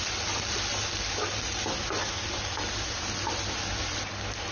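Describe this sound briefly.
Chopped onions frying in hot oil in a non-stick kadai, a steady sizzle, stirred with a wooden spatula that knocks and scrapes against the pan now and then.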